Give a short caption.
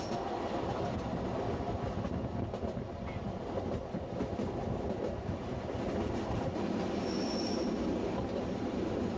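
Narrow-gauge train running, heard from the carriage window: wheels clattering over the rail joints.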